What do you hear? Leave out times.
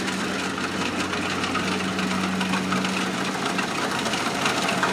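Kubota combine harvester's diesel engine running steadily.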